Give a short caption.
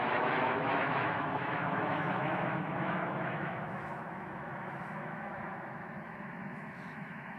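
A pair of Eurofighter Typhoon jets, each with twin EJ200 turbofans, flying low overhead in a two-ship formation.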